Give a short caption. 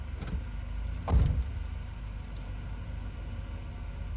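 Steady low rumble of a car driving slowly, engine and road noise heard from the vehicle carrying the microphone.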